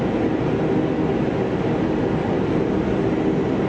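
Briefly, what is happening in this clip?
Steady, unchanging air-handling hum with a low drone.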